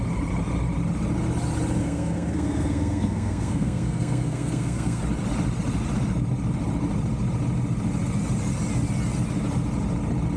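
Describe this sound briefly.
Motorcycle engine running while riding, its pitch rising and falling gently.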